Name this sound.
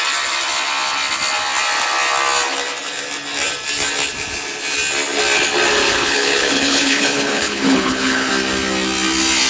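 circular saw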